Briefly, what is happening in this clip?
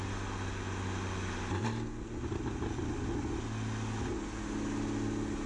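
2014 Porsche Boxster S's 3.4-litre flat-six through its sports exhaust, heard right at the twin tailpipes while driving. The note rises in repeated pulls through the gears.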